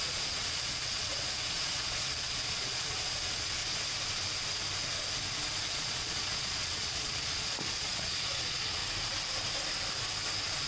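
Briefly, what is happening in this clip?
Sliced green capsicum and garlic sizzling in hot oil in a nonstick pan.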